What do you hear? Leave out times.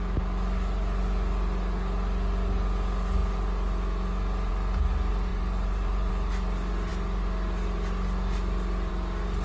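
Steady low machine hum, unchanging throughout.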